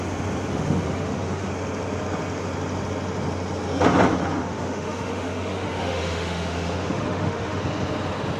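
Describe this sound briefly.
An engine runs steadily with a low hum.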